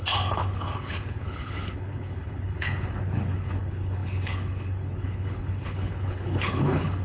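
Light metallic clicks and scrapes as pliers and wire work a bolt up through a hole in a steel bumper: a few separate ticks, the strongest near the end, over a steady low hum.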